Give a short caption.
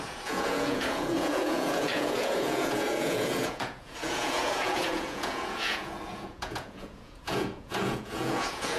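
Metal combination plane with a moulding cutter being pushed along the edge of a wooden board, cutting a decorative profile.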